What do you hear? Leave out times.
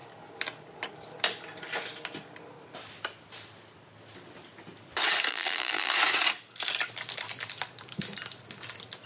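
A run of kitchen handling sounds: sharp taps and clicks of containers and dishes on a countertop.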